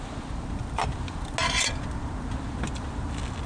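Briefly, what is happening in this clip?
Metal cookware and utensils clinking and knocking now and then.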